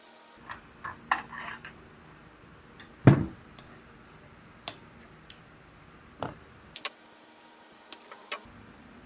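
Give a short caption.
Scattered small metallic clicks and knocks from a screwdriver and hands working on a battery charger's sheet-metal case while the bridge rectifier's mounting screw is undone from its aluminium heatsink.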